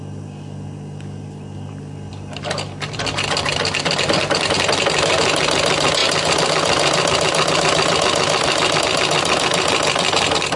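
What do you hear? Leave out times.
Domestic sewing machine stitching layered cotton fabric in one continuous run of rapid needle strokes.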